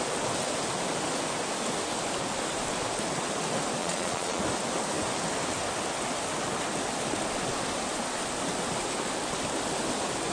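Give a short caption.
Fast mountain river rushing in a strong current, a steady even rush of water with no break.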